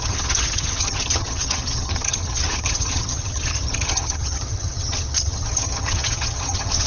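Bicycle tyres rolling over dry fallen leaves on a dirt trail: continuous crackling and crunching with many small sharp clicks over a low rumble, and one louder snap right at the start.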